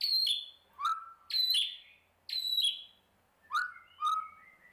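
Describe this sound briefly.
White-rumped shama singing.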